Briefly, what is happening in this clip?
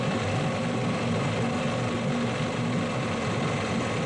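Johnson 15 hp two-stroke twin outboard engine running steadily on the stand as it warms up, with no change in speed.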